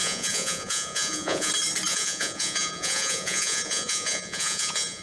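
Metal spatulas clinking and scraping on a teppanyaki griddle in a fast, even rhythm, about five sharp ringing clicks a second.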